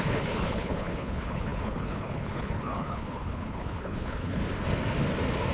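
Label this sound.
ocean surf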